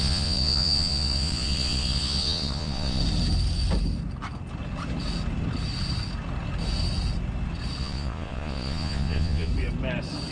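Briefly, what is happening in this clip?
Fishing reel whining high and thin as a fish fights on the line.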